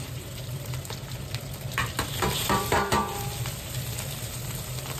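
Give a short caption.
Egg sizzling in hot oil in an iron wok, with a metal ladle scraping and knocking against the pan as rice is added and stir-fried for fried rice.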